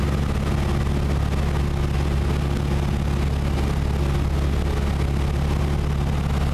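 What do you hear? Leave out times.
Cessna 172's single piston engine and propeller droning steadily in flight, heard from inside the cabin, over a steady rush of air noise.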